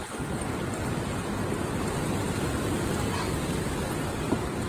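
Steady rushing noise of wind on the phone's microphone and ocean surf, with one short knock about four and a half seconds in.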